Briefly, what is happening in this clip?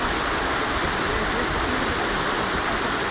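Neelam River rushing over rocks and a gravel bar: a steady rushing of running water.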